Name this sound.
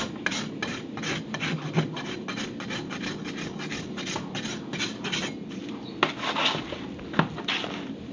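hoof rasp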